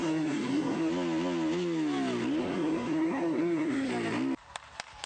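A motorcycle engine revved in quick repeated blips of the throttle, its pitch rising and falling over and over. About two-thirds of the way through it cuts off abruptly to a quick run of about ten single hand claps.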